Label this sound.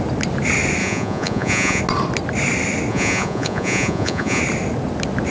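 vacuum pump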